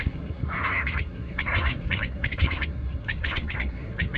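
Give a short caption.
Rain quail (kali kirak batera) calling: quick, sharp, short notes, often in pairs, repeated over and over in clusters, over a faint steady hum.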